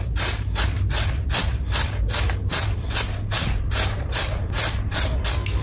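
Aerosol can of chain cleaner spraying onto a motorcycle drive chain in short hissing bursts, about three a second.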